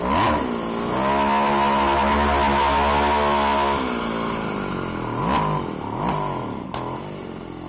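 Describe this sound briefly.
Go-Ped X-ped scooter's ported 23cc LH two-stroke engine revving up and down as the scooter is ridden around.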